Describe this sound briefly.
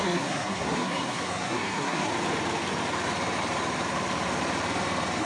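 Small engine of a ride-on garden tractor running steadily as the tractor is driven.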